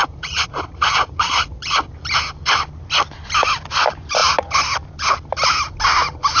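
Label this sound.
predator call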